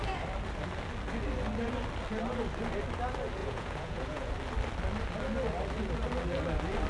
people talking in front of fried chicken takeaway, busy staff, it begins to rain
the city, the country & me: july 19, 2012
99 facets of rain
contribution for world listening day